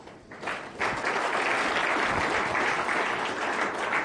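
Audience applauding: many hands clapping together, starting about a second in and holding steady.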